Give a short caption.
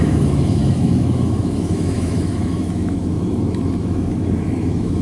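Kubota 93 rice combine harvester running while it cuts and threshes, a steady mechanical drone of diesel engine and threshing gear.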